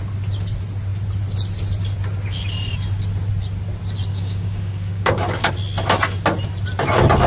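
Birds chirping faintly over a steady low hum; from about five seconds in, a run of sharp clicks and knocks and then a louder scuffing clatter as a trotline is hauled hand over hand along the side of an aluminium jon boat.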